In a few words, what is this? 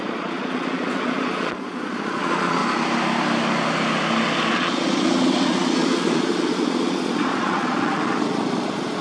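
ambient noise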